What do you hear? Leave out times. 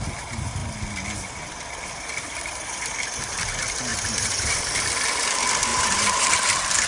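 Small gas-fired live-steam garden-railway locomotive running with a train of wagons, its steam exhaust hissing and chuffing as it comes closer.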